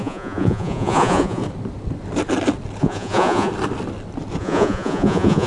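Tissue paper rustling and cardboard model boxes being handled, with scrapes and light knocks, the loudest near the end, over wind rumble on the microphone.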